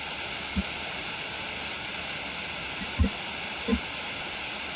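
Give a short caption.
Steady hiss of an open microphone.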